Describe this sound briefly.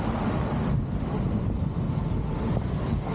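Steady wind and road noise from a moving car, picked up by a camera mounted on the outside of the car: an even, low rush that holds at one level throughout.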